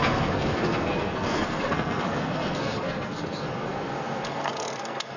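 Large sliding hangar door rumbling along its floor rail as it is pushed shut by hand, with a few metallic clacks; the rumble eases off near the end as the door closes.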